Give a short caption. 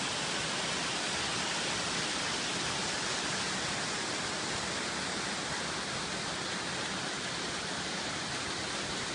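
Mountain-stream waterfalls spilling over rock ledges and boulders into pools: a steady rush of falling water.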